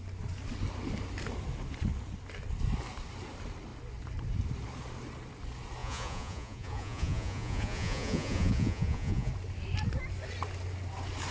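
Small sea waves washing onto a rocky, pebbly shore, under a steady low rumble of wind on the microphone.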